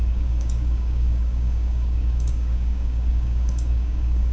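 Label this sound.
computer mouse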